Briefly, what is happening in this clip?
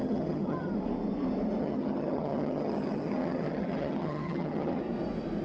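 Steel roller coaster train rumbling steadily along its track overhead.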